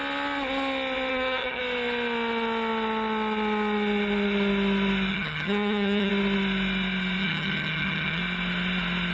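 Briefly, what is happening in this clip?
Racing motorcycle engine, heard from onboard at speed with wind rush, its pitch rising and falling with throttle and gear changes and dipping sharply for an instant a few times.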